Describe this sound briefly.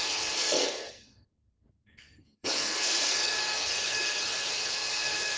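Compressed-air blow gun blowing.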